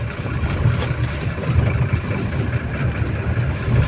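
Steady low rumble of engine and road noise heard from inside the cab of a moving vehicle.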